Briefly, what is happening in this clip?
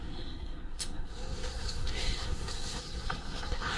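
A hit from a glass water bong.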